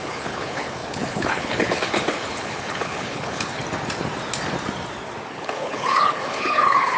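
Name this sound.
animal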